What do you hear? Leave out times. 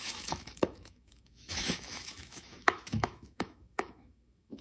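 A dog chewing on a tennis ball and a plush toy.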